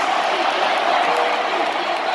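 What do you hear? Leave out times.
Large stadium crowd cheering and shouting, a dense steady roar.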